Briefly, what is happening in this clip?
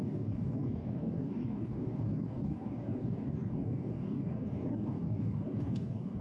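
Steady, loud, low-pitched noise of a jet airliner's passenger cabin at cruise altitude: the even mix of engine and airflow noise, unchanging throughout.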